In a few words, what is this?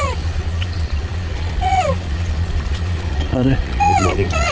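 monkey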